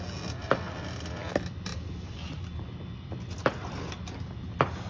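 Four sharp cracks, irregularly spaced, over a steady low background hum.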